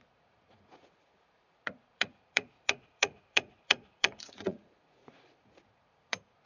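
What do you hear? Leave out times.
A steel hammer driving a chisel into a log, cutting out a mortice for a new corner cog-head.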